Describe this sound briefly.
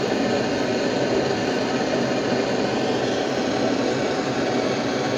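Blowtorch flame burning steadily with an unchanging rushing hiss.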